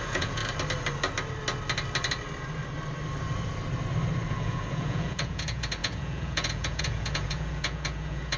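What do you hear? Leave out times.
Off-road vehicle engines running steadily during a winch pull of a Toyota Land Cruiser stuck in a muddy rut.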